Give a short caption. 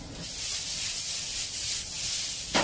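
Sliced onions sizzling in hot oil in a wok, browning towards golden.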